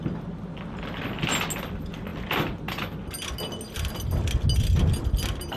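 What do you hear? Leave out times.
Steel tie-down chains clanking and clinking as they are handled on a rail flatcar.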